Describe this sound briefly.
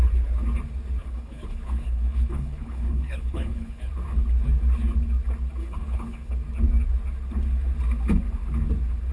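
Wind buffeting the camera microphone aboard a small boat on choppy water: a steady, gusting low rumble, with water slapping the hull and a few scattered knocks.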